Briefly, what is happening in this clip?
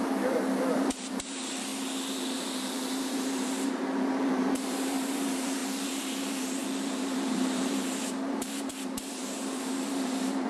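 A paint booth's air system runs with a steady hum. Over it, a paint spray gun hisses on and off in short passes, spraying the car's body moldings and bumper.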